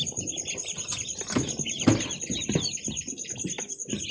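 A brood of two-day-old Khaki Campbell and local-cross ducklings peeping constantly, many short high peeps overlapping.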